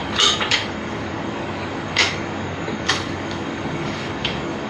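Metal brake parts and hardware on a pickup's front brake knocking together as they are worked into place by hand: about five short, sharp metallic clinks, the loudest about half a second in and another about two seconds in, over a steady low hum.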